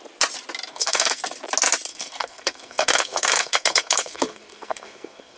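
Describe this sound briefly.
Irregular bursts of clicking, crackling and rustling as LED strip lighting is handled and pressed into place along a ceiling cove by hand.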